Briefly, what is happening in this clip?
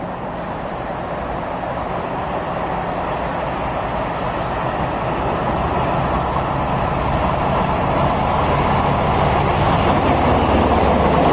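Freight trains passing.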